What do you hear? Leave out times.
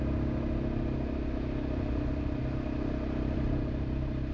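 Quad bike engine running steadily under way.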